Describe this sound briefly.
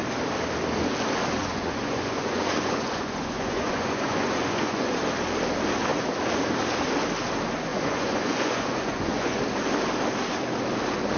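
Wind buffeting the microphone and water washing around a boat at sea: a steady rushing noise with a low hum underneath.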